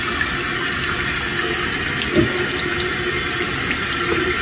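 Bathroom sink faucet running steadily into the basin.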